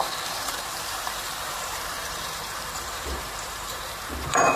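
Hot ghee tempering in a pan sizzling with a steady hiss as besan-and-yogurt batter is poured in and stirred with a wooden spatula. A single sharp knock comes about four and a half seconds in.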